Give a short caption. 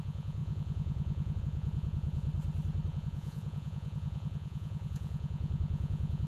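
An engine running steadily at an even speed, with a low-pitched sound that eases slightly a few times.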